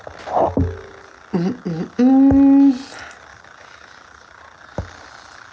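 A woman humming with her mouth closed: a couple of short wavering hums about one and a half seconds in, then one steady hum held for under a second. A few light clicks and a knock come before and after.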